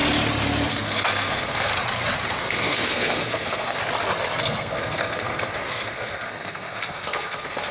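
Landslide debris and a collapsing house rushing and rumbling down the slope, with sharp cracks and knocks, the loudest about a second in. A low steady hum dies away near the start.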